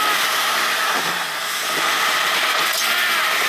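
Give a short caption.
Car interior road noise, sped up.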